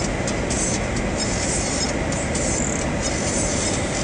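Steady road and wind noise inside the cabin of a moving car.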